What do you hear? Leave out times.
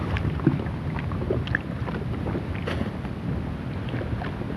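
Small choppy waves lapping and slapping at the water's edge, with many short scattered splashes over a steady wash of water and wind.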